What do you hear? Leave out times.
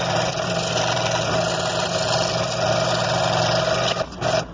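Scroll saw running steadily, its fine blade cutting out the openings between the spokes of a small wooden wheel.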